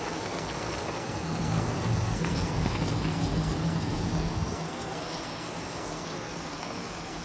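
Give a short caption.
Fine water spray hissing and pattering steadily onto a fence rail and garden plants, with a constant high-pitched hiss on top.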